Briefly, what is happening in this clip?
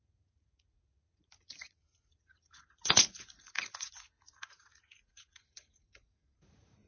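Plastic cup of glitter slime clicking open.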